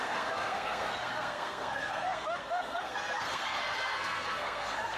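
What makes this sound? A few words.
crowd laughter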